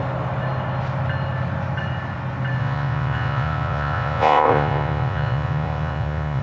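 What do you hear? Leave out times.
Approaching diesel locomotive sounding its multi-tone air horn: a long blast, a short one.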